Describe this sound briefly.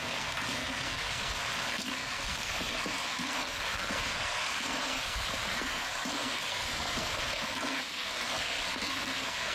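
Crabs sautéing in a hot pan.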